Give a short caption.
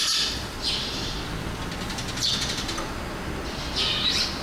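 Red-rumped swallows calling: a run of short chirps and twitters, with a few louder calls that sweep downward in pitch.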